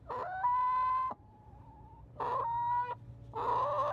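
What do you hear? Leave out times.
Backyard hens, a Barred Rock among them, squawking loudly and insistently over and over.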